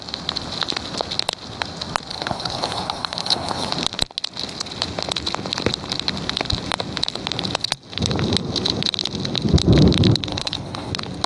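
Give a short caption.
Heavy rain and hail pelting down: a steady hiss with dense, irregular sharp taps of hits on nearby surfaces.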